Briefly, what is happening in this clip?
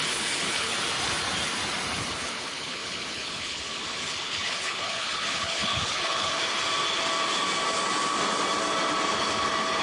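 Push-pull train of double-deck coaches with a BB 22200-series electric locomotive pushing at the rear, running along the platform.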